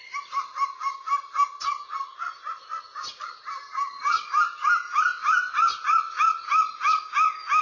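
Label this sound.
eagle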